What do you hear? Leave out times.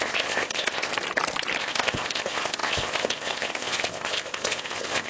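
Many schoolchildren clapping their hands together in steady, continuous applause.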